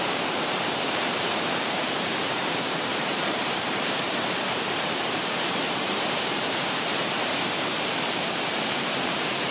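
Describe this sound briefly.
Flooded river in spate: a steady, loud roar of whitewater rapids churning over rocks.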